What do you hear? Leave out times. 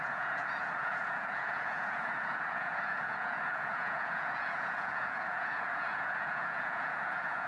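A huge flock of snow geese calling in flight overhead: a dense, unbroken chorus of countless overlapping calls, steady throughout.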